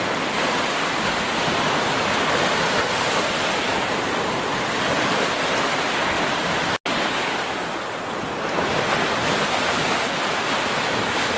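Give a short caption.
Ocean surf: small waves breaking and washing up the beach as white foam, a steady rushing wash.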